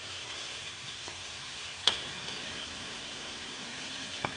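Flour-coated diced chicken sizzling faintly as it browns in a skillet, a steady hiss, with one sharp click about two seconds in and a smaller tick near the end.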